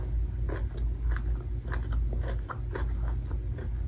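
A person chewing fried food with the mouth closed, close to the microphone: soft crunches and wet mouth clicks several times a second, over a steady low hum.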